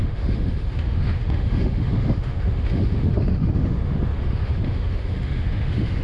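Wind buffeting the camera microphone of a skier moving downhill, a loud, steady low rumble, with the skis hissing and scraping over groomed snow in irregular strokes.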